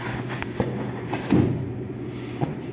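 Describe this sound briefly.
Packing being handled: a foam packing insert and a black laptop cover sleeve rubbing and scraping.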